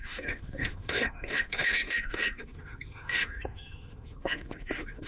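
Steel spatula scraping thick masala across a hot iron tawa: a quick run of rasping strokes, loudest about one and a half seconds in, then a few single scrapes near the end.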